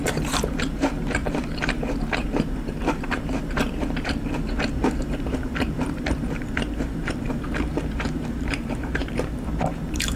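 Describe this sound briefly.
A person biting and chewing panko-breaded fried jumbo shrimp: the crisp coating crunches in many irregular crackles.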